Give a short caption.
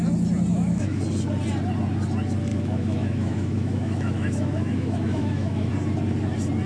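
A car's engine running with a steady note and several brief revs that rise and fall, over a crowd's chatter.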